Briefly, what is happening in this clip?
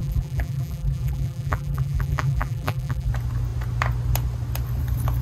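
Young rabbit chewing and nibbling dry feed pellets from a hand.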